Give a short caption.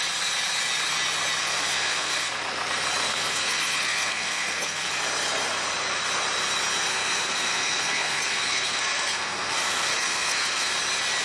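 Crane hoist hauling on the rope of a single-rope grab bucket, running steadily with a high mechanical whine and grind as it closes the bucket's jaws on a pile of sand and lifts it clear.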